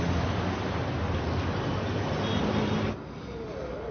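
City road traffic: a steady wash of car and truck noise that cuts off abruptly about three seconds in, leaving a much quieter room with a faint held tone.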